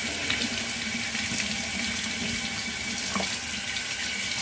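Bathroom sink faucet running steadily into the basin, switched on abruptly, as a shaving razor is rinsed under it.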